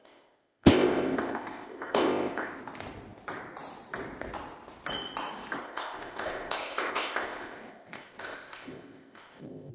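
Table tennis ball being hit back and forth in a fast rally, a quick string of sharp ball clicks off the rackets and the table. It starts with a loud hit about half a second in and goes on until near the end.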